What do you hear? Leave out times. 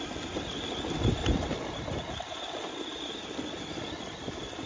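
ARRMA Mojave 4S RC short-course truck's brushless electric motor whining high and steady, with tyres spinning and churning sand as it drifts.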